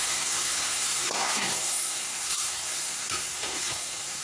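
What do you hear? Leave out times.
Raw chicken pieces sizzling in hot onion-tomato masala in a steel kadhai, a steady sizzle, while a steel spoon stirs them, clinking and scraping against the pan now and then.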